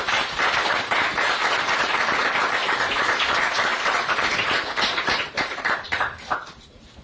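Audience applauding, a dense patter of many hands clapping that starts at once and dies away about six seconds in.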